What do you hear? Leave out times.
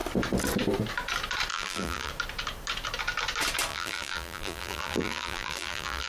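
Scattered dry clicks, taps and rattles played by an ensemble in a contemporary graphic-score piece.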